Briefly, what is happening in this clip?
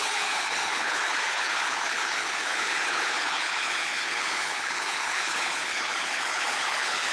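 Container freight train hauled by Siemens ES64U2 electric locomotives passing close by: a steady loud rumble and clatter of wagons rolling over the rails.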